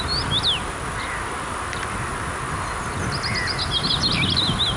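Small songbirds chirping, with a few short calls near the start and a rapid, warbling trill from about three seconds in, over a faint low background rumble.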